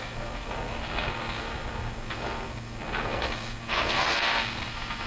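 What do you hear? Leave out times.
Car crash-test impact: bursts of crunching and shattering.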